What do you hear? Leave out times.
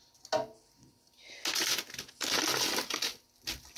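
Frozen strawberries being picked out of a thin plastic punnet by hand: several short clattering, crackling bursts as the hard frozen berries knock against each other and the plastic.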